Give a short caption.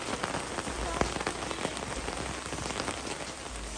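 Steady rain falling, with many close drops tapping sharply on umbrellas overhead.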